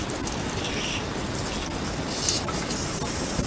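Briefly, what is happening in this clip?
Soapy water splashing and pattering in a washbasin as plastic vacuum-cleaner dust-case parts and filters are washed by hand, with scattered light clicks of plastic knocking together.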